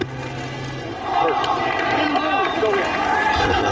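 Large golf gallery cheering and shouting, swelling from about a second in and growing louder as a chip shot runs up the green toward the pin.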